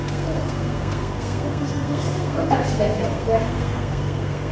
Kiikla Shop, Kiikla Estonia
sounds captured inside the local shop. recorded during the field work excursion for the Estonian National Museum.